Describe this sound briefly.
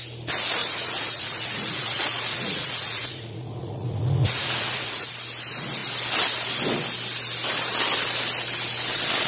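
Gravity-feed paint spray gun hissing as it sprays clear coat, in passes broken by seven short pauses where the trigger is released.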